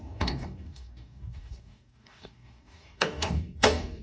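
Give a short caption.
Wooden door's thumb-latch pull handle being worked and the door pulled open.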